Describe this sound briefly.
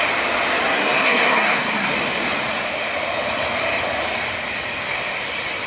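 Boeing 737-800's CFM56-7 jet engines running with a steady whine and rumble.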